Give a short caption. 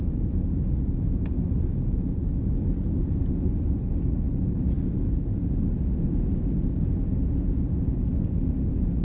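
Steady low rumble inside a jet airliner's cabin during the climb after takeoff: engine and airflow noise heard through the fuselage.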